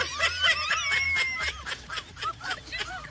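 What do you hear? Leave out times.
A group of people laughing and chattering over one another.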